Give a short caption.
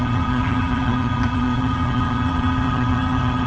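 A steady machine hum.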